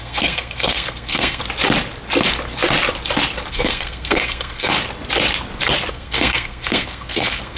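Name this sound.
plastic bottle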